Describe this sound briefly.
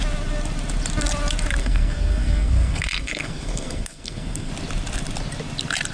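Eggs cracked one after another on the rim of a plastic bowl and broken open into flour batter: a series of sharp, irregular shell cracks and taps.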